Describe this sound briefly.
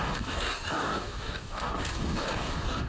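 Mountain bike clattering over rough, rocky trail: a run of irregular knocks and rattles.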